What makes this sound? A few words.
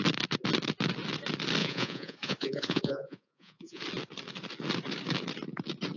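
scratching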